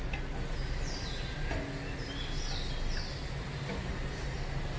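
Bird chirping in the background: short, high notes that fall in pitch, a few times, over a steady low hum. Faint knocks of a wooden spoon stirring in a stainless steel pot.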